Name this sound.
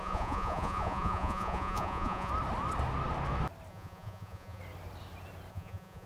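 siren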